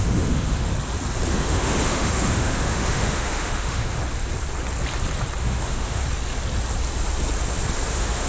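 Sea waves washing and rushing, with wind buffeting the microphone as a low rumble; a steady noise throughout.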